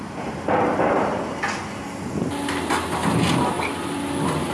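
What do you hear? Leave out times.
Excavator engine running steadily under the work of an Indeco ISS 45/90 hydraulic steel shear cutting bridge steel, with sharp clanks and knocks of steel pieces striking each other and the rubble.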